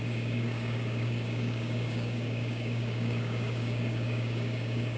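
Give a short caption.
Steady low hum from a running machine, with a constant hiss over it and no change throughout.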